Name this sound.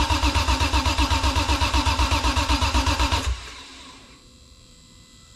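engine cranking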